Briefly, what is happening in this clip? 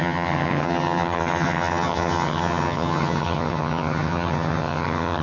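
Road traffic passing.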